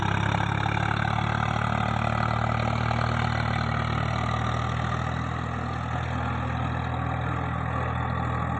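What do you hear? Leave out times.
Swaraj 744 FE tractor's three-cylinder diesel engine running steadily under load as it pulls a rotavator through flooded paddy mud. It grows louder through the first two-thirds as it comes closer.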